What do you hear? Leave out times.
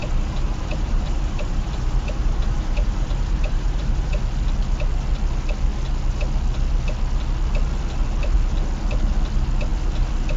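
Car turn-signal indicator ticking steadily and evenly over the low hum of the car.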